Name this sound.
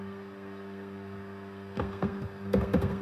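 computer keyboard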